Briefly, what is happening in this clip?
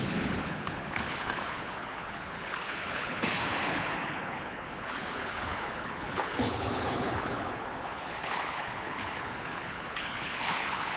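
Ice hockey play in an indoor rink: skate blades scraping and hissing on the ice in swells, with scattered sharp clacks of sticks on the puck and thuds of the puck and players against the boards.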